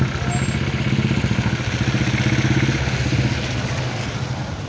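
Motorcycle engine running steadily while riding slowly, with wind and road noise over it.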